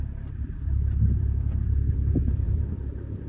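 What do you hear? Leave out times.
Safari vehicle's engine running, a steady low rumble with a few faint clicks.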